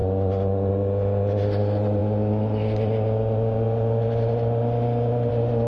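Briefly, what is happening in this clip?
Kawasaki Z800 inline-four engine running at steady, moderate revs while the motorcycle is ridden.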